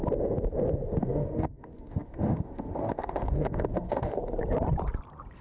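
Rumbling wind noise on the microphone mixed with sloshing, splashing seawater and short knocks, easing near the end.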